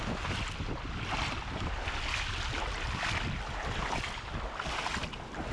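Wind buffeting the microphone over the rush of waves and surf, a loud, gusting noise that rises and falls.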